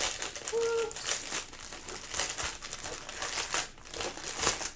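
Clear plastic bag crinkling as hands open it and handle the bundle of small bags of diamond-painting drills inside, in irregular bursts of rustling.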